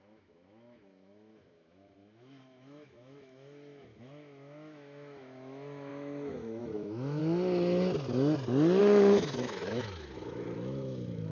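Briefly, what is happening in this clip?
Snowmobile engines revving as riders climb the slope below, rising and falling in pitch.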